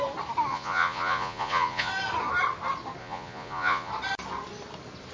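Chickens clucking, many short calls overlapping one another.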